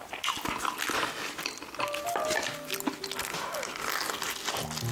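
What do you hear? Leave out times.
Close-miked chewing and biting of stuffed-crust pepperoni pizza, with wet mouth clicks and smacks.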